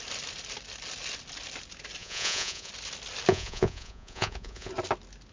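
Clear plastic packaging bag crinkling and rustling as a remote control is unwrapped from it by hand, with a few short sharp clicks in the second half.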